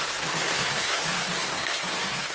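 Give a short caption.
Steady rain noise with scattered drop ticks. Underneath it a low murmur comes and goes in short stretches: the masked voice of the subliminal's repeated affirmations.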